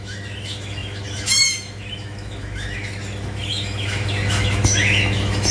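Caged aviary birds calling. One loud, harsh squawk comes a little under one and a half seconds in, and busier high chirping builds toward the end, over a steady low hum.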